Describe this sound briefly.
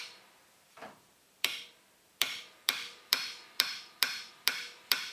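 Hammer tapping a screwdriver wedged into the joint between a winch's electric motor housing and its drum support.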